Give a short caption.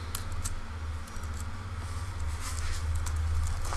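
Scattered key presses and clicks on a laptop keyboard, a few at a time, over a steady low hum.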